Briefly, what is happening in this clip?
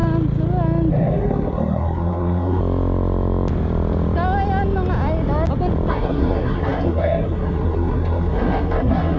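Motorcycle engine running as the bike rides along.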